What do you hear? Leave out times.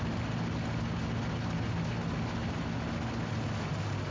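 Large antique tractor engine running steadily after a cold start, with a heavy, even note.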